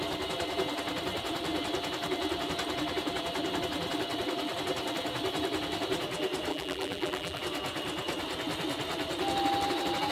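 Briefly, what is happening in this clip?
YOKO computerized embroidery machine running steadily, its needle stitching rapidly while the hoop carriage shifts the fabric, on a test run after servicing.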